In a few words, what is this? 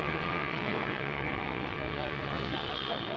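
engine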